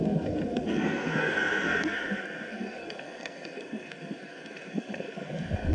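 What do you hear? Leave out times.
A scuba diver breathing through a regulator underwater.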